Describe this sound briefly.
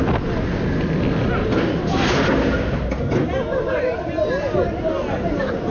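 Riders screaming and yelling over a steady rush of wind and track noise as the SheiKra dive coaster's train plunges and runs its course.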